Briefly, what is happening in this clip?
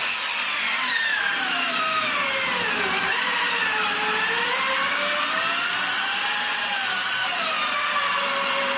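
Corded power saw cutting through particle-board subfloor, its motor whining steadily, the pitch dipping and recovering as the blade loads up in the cut.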